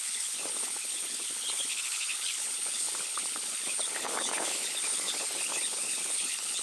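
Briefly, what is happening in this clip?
Outdoor bush ambience: a steady, high-pitched insect drone.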